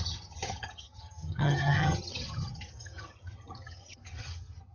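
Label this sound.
sink water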